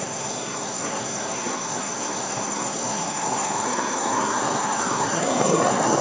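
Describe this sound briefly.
Steady high-pitched insect drone.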